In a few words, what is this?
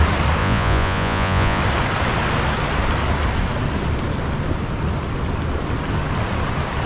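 stream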